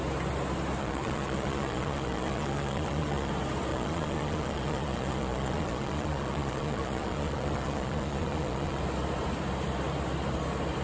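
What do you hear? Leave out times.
Kubota MX5200 tractor's four-cylinder diesel running steadily under load while it drives a New Holland haybine cutting standing hay.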